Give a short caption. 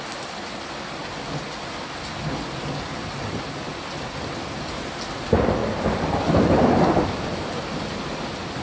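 Steady rain falling.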